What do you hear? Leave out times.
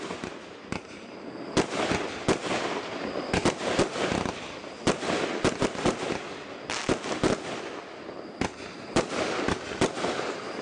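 Nova Pyrotechnics Firestorm fireworks cake, a 75-shot barrage of 20, 25 and 30 mm shells, firing continuously.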